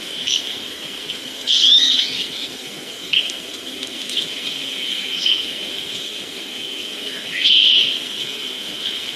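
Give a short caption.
Red-winged blackbird calling.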